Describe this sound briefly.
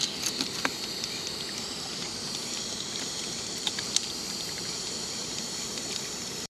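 Water sloshing and trickling in a bucket of freshly caught creek fish as the fish move about.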